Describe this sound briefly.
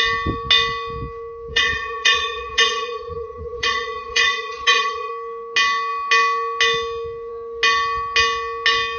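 Large hanging metal temple bell rung over and over.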